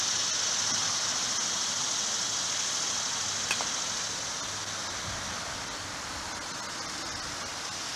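Two sharp knocks of a baseball being hit during batting practice, about four and a half seconds apart, the second louder, over a steady outdoor hiss.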